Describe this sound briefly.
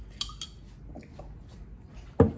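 A Ramune soda bottle knocking and clinking as it is lifted, drunk from and set down.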